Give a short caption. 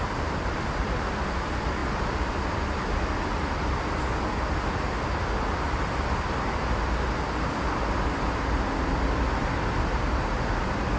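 Steady city road traffic noise, an even hum with no single vehicle or train standing out.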